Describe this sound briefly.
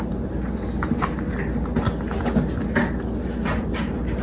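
Kitten suckling from a small nursing bottle.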